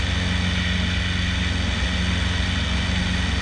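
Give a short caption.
The 1975 Bellanca Decathlon's 150 hp Lycoming engine and constant-speed propeller run at steady climb power, heard from outside the cabin.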